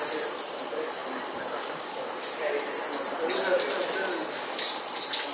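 High-pitched chirps and short gliding whistles of forest animals, a cluster right at the start and another around three and a half to four and a half seconds in, over a steady forest background.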